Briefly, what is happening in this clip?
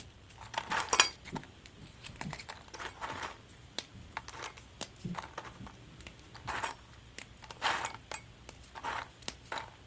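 Oreo cookies being broken apart by hand in a stainless steel bowl: faint, intermittent crunching and snapping of the biscuit pieces.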